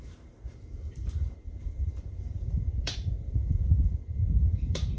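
Two sharp snap-clicks about two seconds apart, the first about three seconds in, as parts of a Wonderfold W4 Elite stroller wagon's frame snap into place. Under them is a steady low rumble of wind on the microphone.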